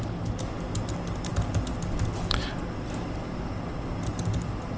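Typing on a computer keyboard: light, irregular keystrokes.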